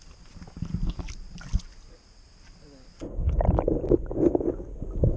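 Creek water splashing softly as hands move a trout in the shallows, then, about three seconds in, a louder muffled churning and knocking of moving water heard from a microphone dipped under the surface.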